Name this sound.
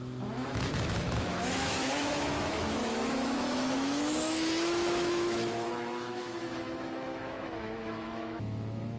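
race car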